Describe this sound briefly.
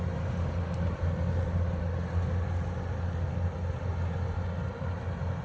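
Kubota DC105X rice combine harvester's diesel engine running steadily while it cuts rice.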